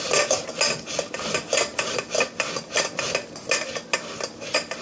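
Cold boiled potato being shredded on a flat hand-held metal grater set in a metal saucepan. It makes short scraping strokes with light metallic clicks, about two or three a second.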